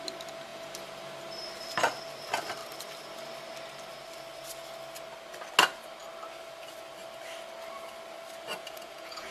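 Hand assembly of small steel parts on a steel plate. There are light rubbing and handling noises and a few sharp metal clinks, the loudest about five and a half seconds in, over a faint steady hum.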